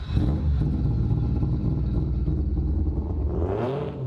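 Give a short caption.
Three-rotor Wankel rotary engine in a Mazda RX-7, running loud and being revved in short, repeated blips, about ten in a row, each rising and falling back.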